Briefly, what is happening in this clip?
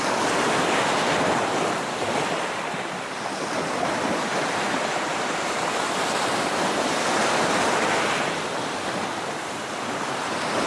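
Small ocean waves breaking and washing up a sandy beach.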